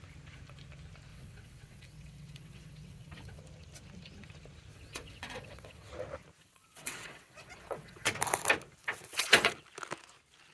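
Goat bleating several short times in the second half, the two loudest calls about a second apart near the end; before that only a low steady hum.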